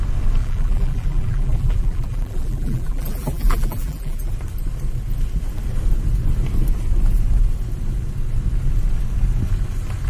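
Low, steady rumble of a car moving slowly along a rough dirt forest track, with scattered light clicks and rattles.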